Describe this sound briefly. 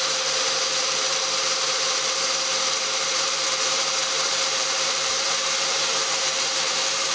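Two small angle grinders, a Makita 9558 HN and an AEG WS 12-125, running with no load on a test run after their gearboxes were reassembled.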